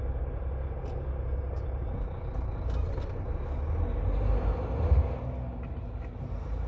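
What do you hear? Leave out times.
Semi truck's diesel engine running and tyre noise while driving, a steady low rumble.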